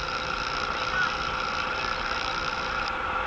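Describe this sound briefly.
Helicopter hovering: a steady engine and rotor hum with a steady whine, over a rushing background noise.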